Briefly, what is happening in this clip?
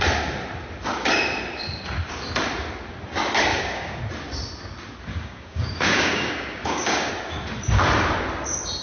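Squash rally.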